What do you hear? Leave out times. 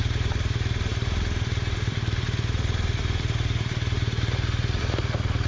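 BMW R1200GS Adventure motorcycle riding on a dirt road: its water-cooled boxer-twin engine running under a steady loud rumble.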